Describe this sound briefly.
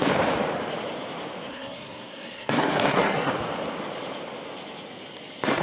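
Aerial firework shells bursting one after another.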